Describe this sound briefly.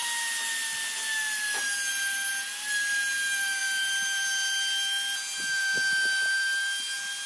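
An electric power tool's motor whining steadily at a high pitch, wavering slightly as the load changes.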